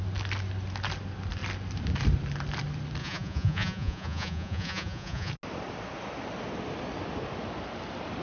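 Footsteps on a paved walkway, about two steps a second, over a low steady hum. After a sudden break about five seconds in, a steady wash of surf and wind on the microphone.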